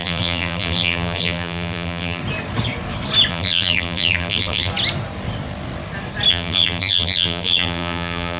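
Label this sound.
train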